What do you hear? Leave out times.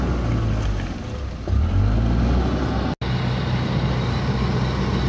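Komatsu D31P bulldozer's diesel engine running steadily while working.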